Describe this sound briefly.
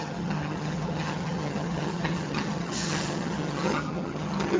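SEPTA Kawasaki light-rail trolleys running on curved street track.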